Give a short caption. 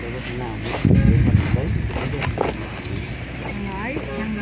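Steel digging spade chopping into dry, stony soil: scattered sharp knocks and scrapes.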